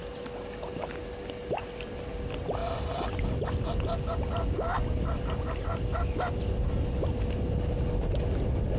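Egyptian geese honking in rapid series of short, harsh calls, with a low rumble building from about three seconds in.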